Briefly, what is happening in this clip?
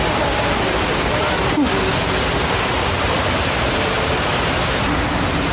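Steady rushing noise, like running water, filling a large indoor aviary, with a faint murmur of voices and scattered short bird calls.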